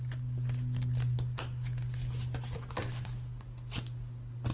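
Oracle cards being handled as one is drawn from the deck: a few scattered soft taps and rustles of card stock, over a steady low hum.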